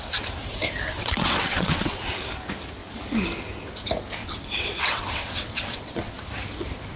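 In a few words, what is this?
plant rustling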